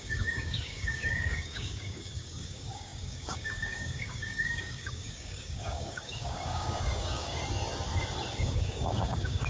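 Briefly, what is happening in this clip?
Steady drone of insects in the grass, with a few short high chirps here and there and a low rumble underneath.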